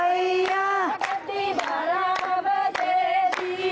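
Women singing a Punjabi boli in long held notes over steady giddha hand-clapping, about two claps a second.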